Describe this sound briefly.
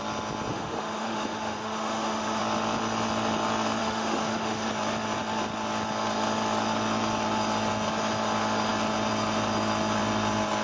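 ATV engine running steadily while riding along.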